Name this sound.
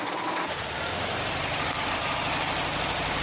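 vehicle engine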